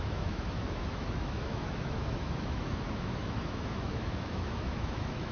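A large cascading waterfall, its water rushing down over rocks in a loud, steady, unbroken noise.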